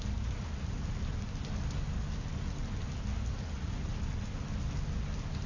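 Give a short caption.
Steady, dense ambient drone: a deep rumble with a fainter rain-like hiss above it, a sci-fi room ambience bed.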